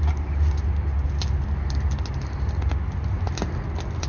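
Open wood fire of dry sticks and twigs crackling, with many sharp irregular pops over a steady low rumble.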